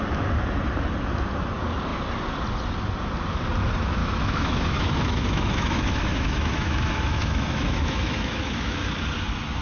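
Engine and tyre noise of road vehicles taking a hairpin bend: a hatchback moving off, then a loaded mini goods truck passing close. The noise swells as the truck goes by, about four and a half to five and a half seconds in, then fades as it drives away.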